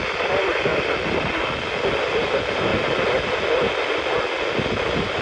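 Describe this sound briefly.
Weather-band radio's speaker giving a steady hiss of static on 162.400 MHz, with no broadcast coming through.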